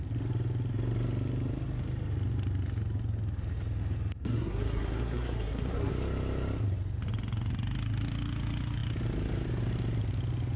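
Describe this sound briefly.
Engine of a 2014 Honda FourTrax Recon utility ATV, a single-cylinder four-stroke, running steadily as the quad rides along.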